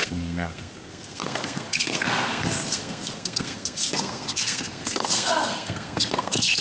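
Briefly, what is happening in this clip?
Crowd applause dies away. A tennis point follows on a hard court: a string of sharp ball bounces and racket strikes.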